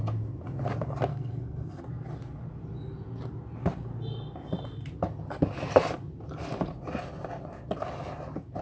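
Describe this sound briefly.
Cardboard toy box being handled and turned in the hands.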